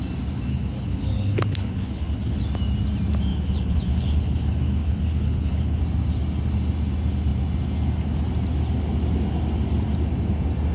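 Steady low engine rumble in the open air, with a few faint bird chirps and two sharp clicks just before one and a half seconds in.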